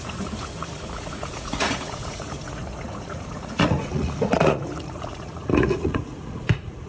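Chicken and potato curry simmering in a pan, a steady bubbling hiss. In the second half come several sharp clinks and knocks, the last of them as a glass lid is set on the pan.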